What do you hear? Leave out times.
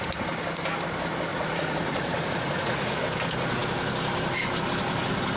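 Armoured personnel carrier's engine idling steadily, heard from inside the troop compartment, with a few light clicks and knocks of kit.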